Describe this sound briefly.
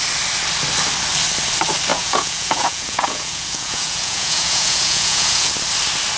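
Pork and kimchi sizzling steadily on a hot cast-iron cauldron-lid griddle as they are stir-fried with a wooden spatula and a metal spoon.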